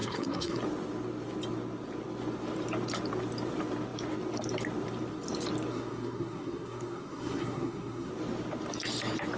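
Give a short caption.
Wire whisk beating a flour-and-egg batter in a glass bowl.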